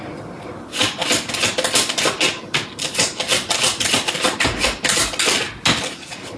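Tarot cards being shuffled by hand: a quick, irregular run of sharp card clicks and slaps starting about a second in and stopping shortly before the end.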